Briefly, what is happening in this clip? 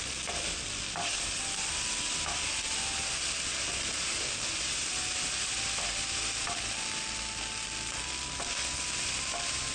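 Steamed rice, vegetables and small wurstel frying in a wok, sizzling, while a wooden spatula stirs and scrapes them with frequent knocks against the pan.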